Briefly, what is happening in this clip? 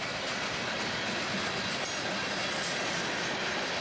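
Freight train of tank cars and hopper cars rolling past at speed: steady noise of steel wheels on the rails.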